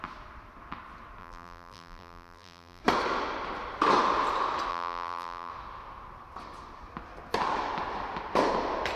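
Tennis balls struck by rackets: four sharp pops in two pairs about a second apart, each ringing out in a long echo through the large indoor tennis hall, with lighter ball ticks between them.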